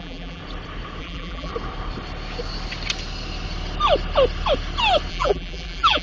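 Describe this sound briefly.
Dachshund whining and yelping again and again in excitement: short high cries that slide up and down in pitch, over the low rumble of the moving car.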